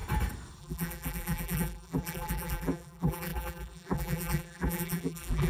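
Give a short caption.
Pencil scratching faintly on paper in short, irregular strokes while drawing.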